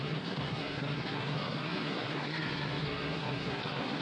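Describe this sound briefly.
Forest fire burning through pine timber.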